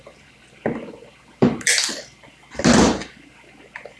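Handling noises from copper wire and a pair of pliers on a tabletop: a few short separate clicks and knocks, the loudest a knock about three seconds in.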